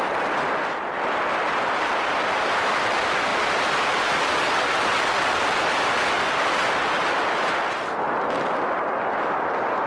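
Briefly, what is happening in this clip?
Onboard recording from a radio-controlled model airplane in flight: a loud, steady rush of airflow and motor noise on the camera's microphone.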